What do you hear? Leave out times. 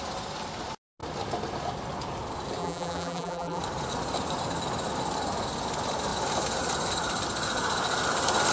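Small live-steam garden-railway locomotive running with a train of wagons, its rapid exhaust chuffing loud close by, fading as it draws away.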